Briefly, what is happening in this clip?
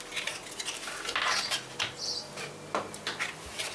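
Hands handling a small cardboard box and its inserts: cardboard sliding and scraping, with irregular light taps and clicks as pieces are lifted out and set down on a wooden table.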